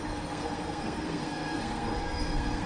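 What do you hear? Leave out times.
Airfield machinery noise: a steady whine of several high tones over a low rumble, changing at the scene cuts.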